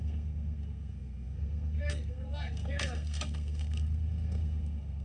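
A truck engine runs steadily under a rope pull on a tree. About three seconds in there is a sharp crack, among a few short calls.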